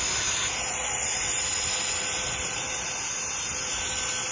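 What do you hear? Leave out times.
Handheld electric paint spray gun running with a steady hiss as it sprays water-thinned wood lacquer onto a timber beam.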